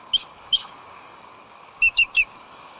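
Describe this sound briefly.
Bald eagle calling from the nest: a run of about nine sharp, high, piping notes.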